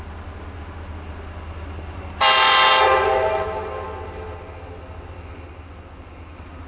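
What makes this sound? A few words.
train horn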